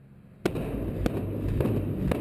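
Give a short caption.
Explosives implosion of a 17-story structural-steel building.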